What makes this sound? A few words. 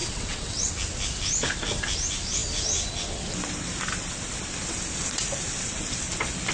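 frying food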